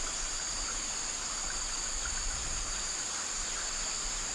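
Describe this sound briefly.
A steady, high-pitched insect chorus over an even hiss.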